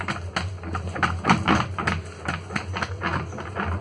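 Fingers patting and pressing rice-flour dough flat onto an oiled aluminium plate: an irregular run of soft slaps, about three a second.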